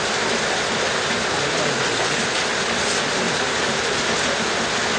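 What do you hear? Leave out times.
A steady, even hiss throughout, with faint short scrapes now and then as a knife shaves along a wooden bow stave.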